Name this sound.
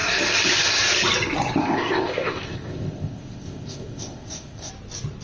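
razor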